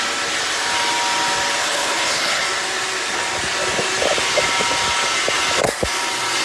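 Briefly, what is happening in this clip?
iRobot Roomba robot vacuum running, a steady whir with several steady whining tones from its vacuum motor and brushes.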